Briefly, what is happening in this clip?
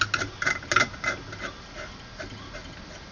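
Screwdriver driving the screws of a chrome tub and shower escutcheon plate: many small metallic clicks and scrapes of the tool against the screws and plate.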